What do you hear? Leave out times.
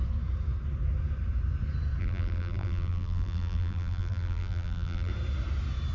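Flightline F7F-3 Tigercat RC model warbird's twin electric motors whining faintly as it flies at a distance.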